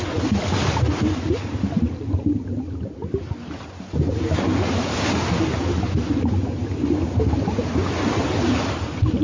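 Ocean waves washing in and out, swelling and fading every few seconds over a low rumble of moving water.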